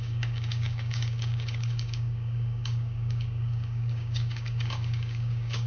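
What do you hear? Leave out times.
Light, irregular metal clicks and ticks of a screwdriver working the small side-plate screws out of a Shimano TLD 25 reel, over a steady low hum.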